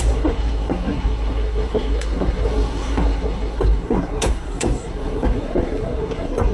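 Steam locomotive C&O 1309, a 2-6-6-2 Mallet, rolling slowly behind a diesel: irregular metallic clicks, clanks and short squeaks from its rods, wheels and rails over a steady low rumble.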